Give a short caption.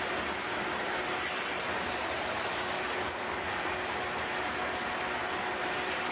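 Covered hopper cars of a freight train rolling past close by: a steady rumble and rattle of steel wheels on the rails, with a faint steady high note running through it.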